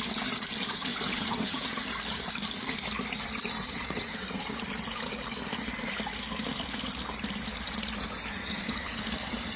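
A thin stream of water from a spring spout splashing steadily into a shallow pool, growing slightly fainter.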